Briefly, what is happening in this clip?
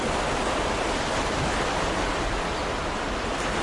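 Small waves lapping and washing onto a pebbly sand shore of a calm sea: a steady wash that swells slightly now and then.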